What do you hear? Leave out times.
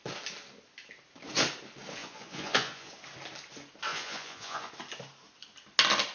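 Cardboard parcel being opened and unpacked by hand: scraping, tearing and rustling of cardboard and paper packing material, in irregular bursts with sharp clicks.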